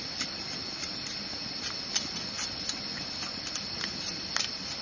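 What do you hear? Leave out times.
Steady high-pitched insect chirring, with scattered sharp clicks and taps over it.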